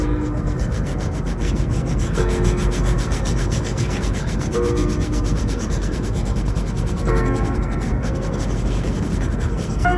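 Brown coloured pencil scratching on sketchbook paper in rapid back-and-forth shading strokes.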